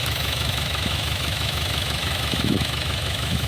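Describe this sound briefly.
Kubota DC-105X rice combine harvester's diesel engine running steadily, with a few brief knocks and rattles.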